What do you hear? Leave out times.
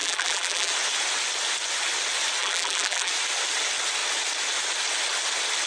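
Heavy rain falling steadily, an even hiss heard from inside a car's cabin.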